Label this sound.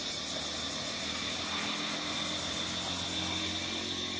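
engine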